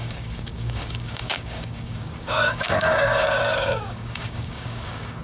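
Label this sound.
rooster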